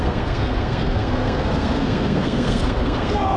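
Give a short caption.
Bobsled roller coaster train running at speed through its steel half-pipe trough: a loud, steady rumble and rush of the wheels rolling on the trough, with wind on the ride-mounted camera.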